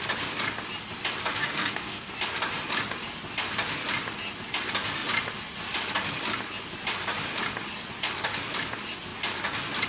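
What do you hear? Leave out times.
Paper cup making machine running at production speed, about 52 cups a minute, its rotary turrets and cup-counting stacker making a steady, even rhythm of mechanical clicks and clatter.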